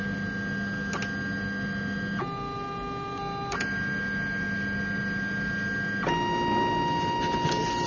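Polaroid PlaySmart 3D printer's stepper motors whining in steady tones as the print head and bed move into position for centre calibration. The whine jumps abruptly to a different pitch about two seconds in, again a second and a half later, and once more near the end, each change marked by a faint click.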